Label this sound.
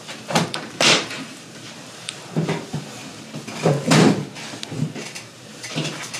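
furniture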